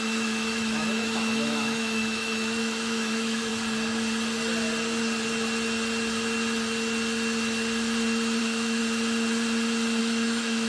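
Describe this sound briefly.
Countertop blender with a stainless-steel motor base running steadily, blending carrots into a smooth orange purée. The motor gives a constant whine that holds one pitch without change.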